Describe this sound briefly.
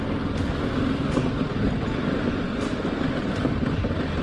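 BMW G310GS single-cylinder engine pulling the motorcycle along a rough dirt track, its pitch shifting up and down with the throttle, over steady road and wind noise with scattered ticks.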